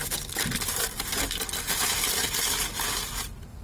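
Aluminium foil crinkling and crackling as it is folded and pressed around leftover food, in quick busy bursts that ease off about three and a half seconds in.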